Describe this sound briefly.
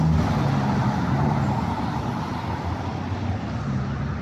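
Downtown street traffic: vehicles driving past with a low engine drone.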